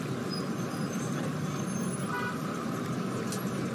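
Street traffic ambience: a steady wash of traffic noise, with a brief faint car horn toot a little over two seconds in.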